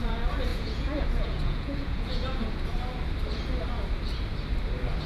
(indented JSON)
{
  "title": "員林火車站, Yuanlin City - On the platform",
  "date": "2017-01-25 09:46:00",
  "description": "On the platform, The train arrives",
  "latitude": "23.96",
  "longitude": "120.57",
  "altitude": "32",
  "timezone": "GMT+1"
}